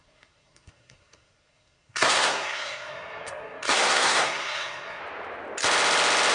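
Finnish KvKK 62 light machine gun firing 7.62x39mm in three short bursts at a very high rate, the first starting about two seconds in and the last the longest, each followed by a ringing echo.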